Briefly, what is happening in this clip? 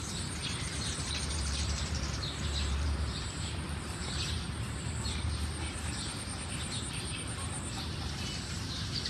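Outdoor ambience with birds chirping.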